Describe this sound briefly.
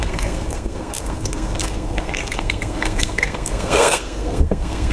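Close eating sounds of braised beef bone marrow: a metal knife clicks and scrapes against the bone as the soft marrow is scooped out, with bites and chewing.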